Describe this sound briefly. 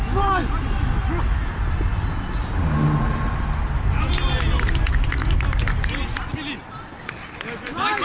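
Wind rumbling on the microphone under distant shouting players.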